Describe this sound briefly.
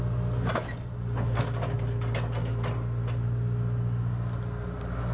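Tracked excavator's diesel engine running steadily under load as the machine turns.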